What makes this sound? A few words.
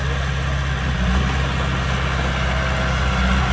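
diesel engine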